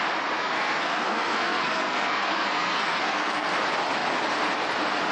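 Steady, even noise of multi-lane freeway traffic passing below, tyres and engines blending into one continuous wash.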